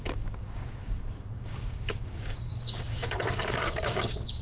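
A couple of light clicks as the plastic tool is handled, then, from about three seconds in, the paper pages of an instruction booklet rustling as it is picked up and opened. A thin, steady high tone starts just before the rustling.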